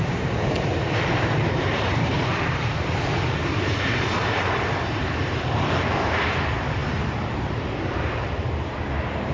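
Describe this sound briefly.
Jet airliner engines on a wet runway: an easyJet Airbus A320 rolling out after landing.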